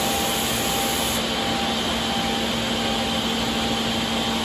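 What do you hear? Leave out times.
SCM ME25 edgebander running, a steady mechanical hum with a fixed low tone.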